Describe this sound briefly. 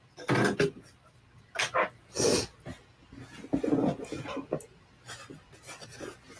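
Handling noises at a work table.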